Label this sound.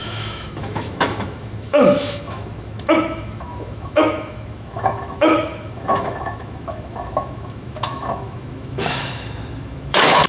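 human voice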